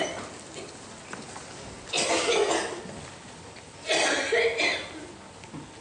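A person coughing twice, about two and four seconds in.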